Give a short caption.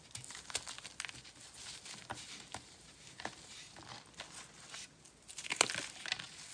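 Dry, crunchy pressed powder crackling as it is crumbled by hand and the whole block is handled, with faint crunches and scrapes.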